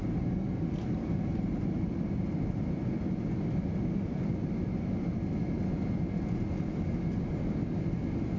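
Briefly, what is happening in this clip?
Jet engine noise inside the cabin of a Boeing 767-300ER taxiing.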